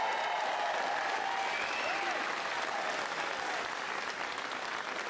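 Large crowd applauding, slowly dying down toward the end.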